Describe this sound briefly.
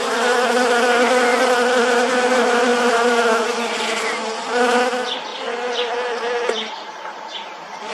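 Honeybees buzzing.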